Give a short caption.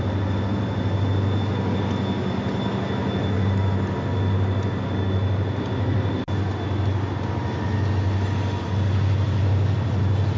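Freight train led by a GP40-2 diesel locomotive moving slowly past: a steady, loud, low diesel rumble.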